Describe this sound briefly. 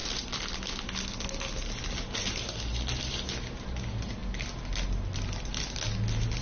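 Cardboard and plastic packaging crinkling and rustling as a small accessory box is opened and its wrapped contents handled, a dense run of small crackles.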